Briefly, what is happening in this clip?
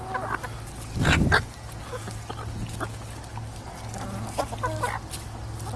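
A flock of backyard hens with a rooster clucking and pecking at cantaloupe.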